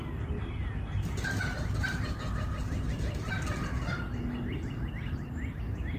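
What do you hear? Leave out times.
Outdoor ambience of birds calling.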